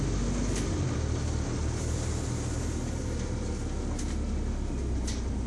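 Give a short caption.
Scania OmniCity single-deck bus's diesel engine and road noise heard from inside the passenger saloon as the bus drives through town, the engine note shifting as it pulls and eases off, with small rattles from the body.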